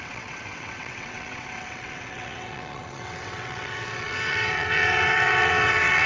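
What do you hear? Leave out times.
Metrolink EMD F59PH diesel locomotive sounding a long horn blast as it approaches.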